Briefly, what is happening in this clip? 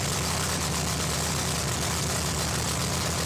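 Pro Mod drag car's Hemi V8 running steady and nice and loud through open headers just after start-up.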